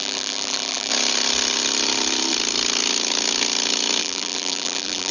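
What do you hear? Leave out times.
Motorcycle engine running steadily at highway cruising speed, under a heavy rush of wind noise on the microphone.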